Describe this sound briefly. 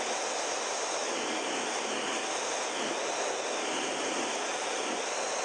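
Steady rush of jet engine and airflow heard inside the cockpit of a Canadair CT-114 Tutor in formation flight, with a faint steady whine running through it.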